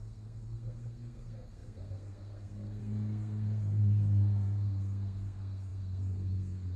Sanzhi, New Taipei City - Traffic noise
桃園縣 (Taoyuan County), 中華民國